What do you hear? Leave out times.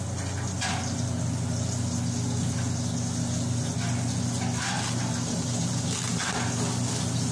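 Plastic cling film and a plastic bag crinkling as they are handled: a few brief crackles.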